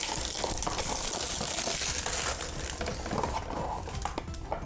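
Foil wrap on a small cardboard surprise box being torn and peeled off by hand, crinkling densely at first and thinning to scattered crackles after about two and a half seconds.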